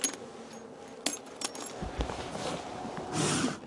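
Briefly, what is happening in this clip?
Ridgid cordless drill running in bursts as it drives fasteners through hive wrap.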